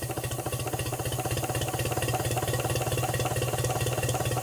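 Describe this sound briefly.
Stuart 5A model steam engine running on compressed air.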